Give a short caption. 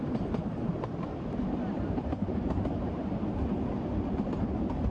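A narrow-gauge steam train running, heard from an open wagon behind the locomotive: a steady rumble with the wheels clicking over the rail joints.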